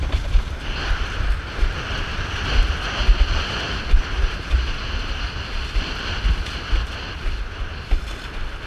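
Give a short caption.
Wind buffeting an action camera's microphone while a windsurf board sails through choppy water, the water rushing and slapping along the hull.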